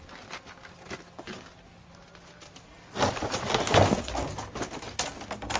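Plastic trash cans clattering and knocking over as a person falls into them, a dense run of knocks and scrapes starting about two and a half seconds in after a quiet stretch.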